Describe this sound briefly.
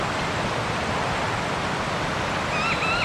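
Steady outdoor wind-and-water ambience on a reservoir shore.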